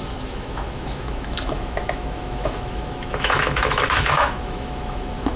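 Computer keyboard being typed on: a quick run of keystrokes about three and a half seconds in, a password entered at a login screen, ending on one louder keystroke. A couple of single clicks come about one and a half seconds in.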